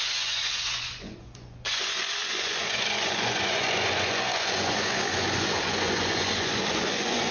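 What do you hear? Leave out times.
Worn-out handheld power saw with a dull blade starting into a wooden board.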